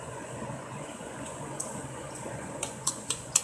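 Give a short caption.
Person drinking soda from a glass bottle.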